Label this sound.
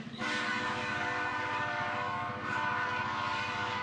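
model train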